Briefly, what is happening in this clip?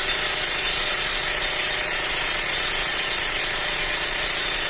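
Neonatal nose suction machine's pump motor running steadily on its lowest setting, a constant hum with a hiss of air, as it suctions mucus from a congested newborn puppy's nose through a syringe tip on the hose.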